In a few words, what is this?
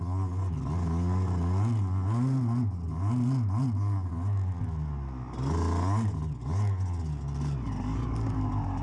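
motorcycle engine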